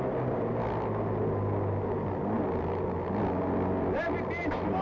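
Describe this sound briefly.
Fiat 126p rally car's air-cooled two-cylinder engine running hard under load, heard from inside the cabin.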